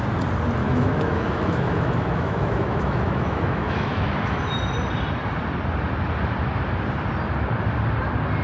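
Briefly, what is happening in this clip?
Steady outdoor city ambience: a low hum of distant traffic from the city below, with a few brief faint high chirps.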